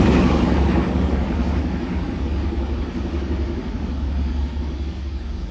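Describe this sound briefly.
A Sydney electric suburban train accelerating away.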